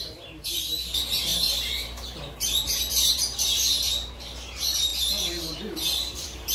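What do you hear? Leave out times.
Small caged pet birds chirping rapidly and continuously in many overlapping high-pitched calls, over a steady low hum.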